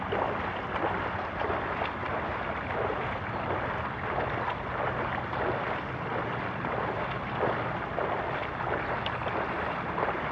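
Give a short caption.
Bicycle wheels cutting through shallow floodwater: a steady rush of sloshing and spray, with wind noise on the microphone.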